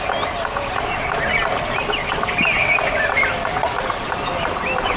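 An animal's rhythmic clicking call, about three clicks a second, with faint high chirps above it and one louder click about three and a half seconds in.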